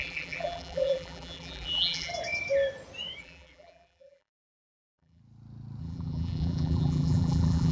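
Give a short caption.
Woodland birds singing.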